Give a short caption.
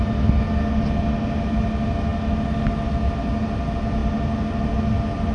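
Steady machine hum from a variable-frequency drive cabinet, with several high whining tones over a low rumble.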